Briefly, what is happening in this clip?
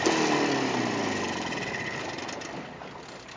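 A motor vehicle's engine running.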